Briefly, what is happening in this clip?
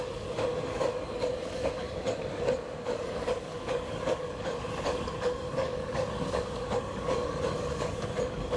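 Miniature steam train running past on its small-gauge track: a steady high squeal is held throughout.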